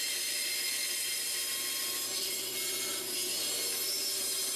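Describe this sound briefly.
Bandsaw running on its high speed setting, its blade cutting through a block of walnut about 1.5 inches thick. The cutting noise is loud and steady.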